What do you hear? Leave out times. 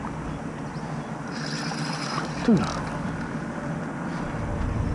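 Fishing reel clicking and whirring as line is worked in against a hooked fish.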